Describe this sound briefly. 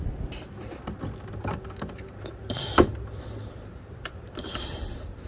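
Hands working plastic wiring connectors and parts behind a car's fender liner: scattered clicks, taps and rustles.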